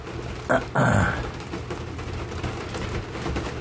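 Two short, sharp noises from a person close to the microphone about a second in, the second trailing off, over a faint steady background.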